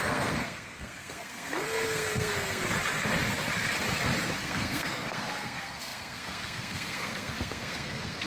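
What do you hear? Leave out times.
Rushing muddy floodwater of a debris flow coming down a mountainside, a steady loud roar of water, with people calling out over it a few times.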